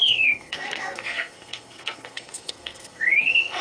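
Congo African grey parrot giving its wolf whistle: the falling end of one whistle at the very start, then a full rising-then-falling wolf whistle about three seconds in. Sharp clicks scatter between the whistles.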